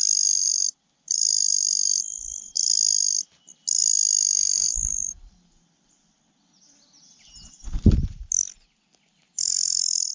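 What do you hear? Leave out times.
Songbird nestlings begging.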